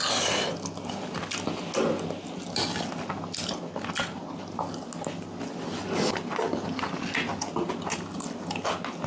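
A person eating: a knife and fork clicking and scraping on a plate as an omelette wrap is cut, then chewing, picked up close by a clip-on microphone. Many small sharp clicks run through it.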